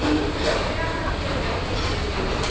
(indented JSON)
{
  "title": "Shulin Station, New Taipei City - walking into the Station",
  "date": "2012-06-20 11:50:00",
  "description": "Take the escalator, Escalator noise, walking into the Station\nBinaural recordings\nSony PCM D50 + Soundman OKM II",
  "latitude": "24.99",
  "longitude": "121.42",
  "altitude": "21",
  "timezone": "Asia/Taipei"
}